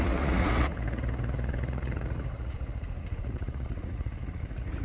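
Motorcycle engine running steadily on the move, a fast even pulsing of its firing. About a second in, a louder rush of noise stops abruptly, leaving the engine on its own.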